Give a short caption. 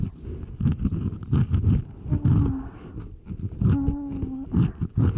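Close-up ASMR rubbing and massage sounds on the ears of a binaural microphone: irregular soft thumps and rubs with occasional crisp clicks.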